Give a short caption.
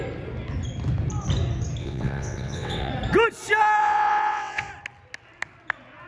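Basketball being played on a hardwood gym floor: sneakers squeaking in short, sharp bursts, the ball bouncing, and voices echoing around a large hall.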